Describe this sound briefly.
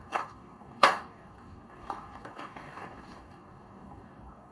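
Scattered light clicks and knocks from handling a plastic airsoft rifle.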